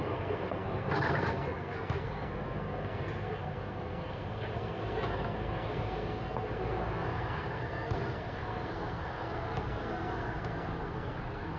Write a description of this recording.
Firecrackers and fireworks, basketball, Traffic sound, lunar New Year, Zoom H2n MS+XY